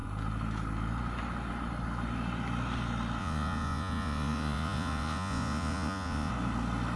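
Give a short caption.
JCB 3DX backhoe loader's diesel engine running steadily as the machine works the soil with its front loader bucket.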